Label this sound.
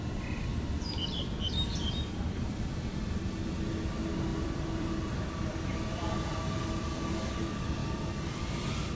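drone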